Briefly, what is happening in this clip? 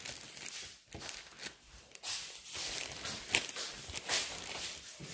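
Handling noise: rustling and knocks of an item being moved and put away close to the microphone.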